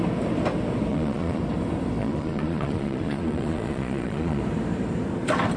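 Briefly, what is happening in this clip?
JCB backhoe loader's diesel engine running steadily under load as it digs.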